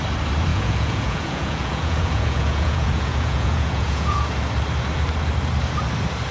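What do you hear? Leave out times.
Road traffic passing, with trucks, among them a tractor-trailer and a tank truck, driving by: a steady run of engine and tyre noise. Wind gusts on the microphone add an uneven low rumble.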